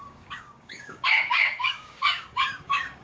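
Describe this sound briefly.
Staffordshire terrier puppies yapping and barking in high-pitched play, in four short flurries with quieter gaps between.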